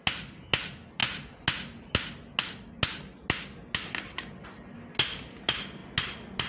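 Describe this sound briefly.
Hand hammer striking a red-hot steel axe head on a small anvil.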